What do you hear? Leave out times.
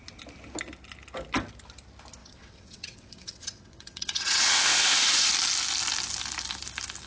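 Utensils clink and tap against pans and dishes.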